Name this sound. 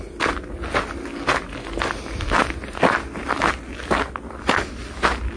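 footsteps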